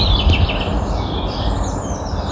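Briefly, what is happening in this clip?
Small birds chirping repeatedly over a steady low background noise.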